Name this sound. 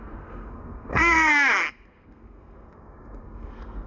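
crow caw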